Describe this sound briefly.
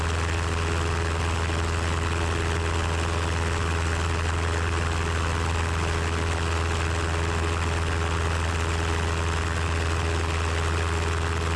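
RLU-1 Breezy homebuilt airplane in cruise flight: its engine and propeller drone steadily at constant power, mixed with wind rushing over the camera out in the open airstream.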